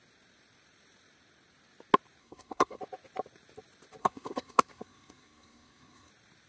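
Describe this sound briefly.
Hatchet chopping into a wooden plate blank that rests on a log.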